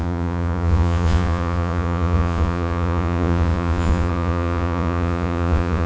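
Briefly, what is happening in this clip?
Double-decker bus running on the road, heard from inside on the upper deck.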